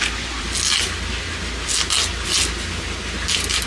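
Fresh young kohlrabi being stripped of its leaf stalks and cut against a boti blade: several short, crisp crunches and snaps, roughly one a second.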